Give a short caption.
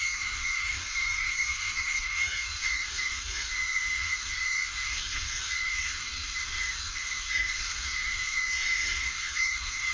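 Steady cabin noise of a single-engine light aircraft in flight.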